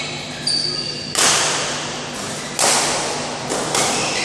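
Badminton rackets striking the shuttlecock twice, about a second and a half apart. Each hit is a sharp crack that echoes through a large hall, and short high-pitched squeaks of court shoes on the floor come in between.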